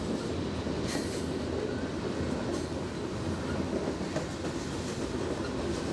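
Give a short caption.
Freight cars rolling past on curved track: a steady rumble of steel wheels on rail, with brief high squeals from the wheels at several moments.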